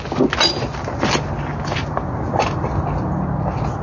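A few footsteps and light knocks, spaced out over the first three seconds, over a faint low steady hum.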